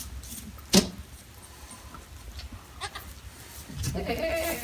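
A goat bleating once, a call of about a second near the end, with a single sharp click about a second in.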